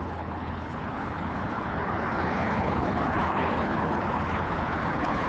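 Steady rush of road traffic passing close by, growing a little louder about one and a half seconds in.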